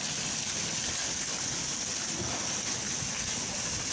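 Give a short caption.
Wind on the microphone outdoors.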